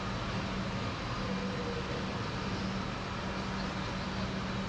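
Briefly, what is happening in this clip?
Steady low drone of an idling vehicle engine, over a constant wash of busy station noise.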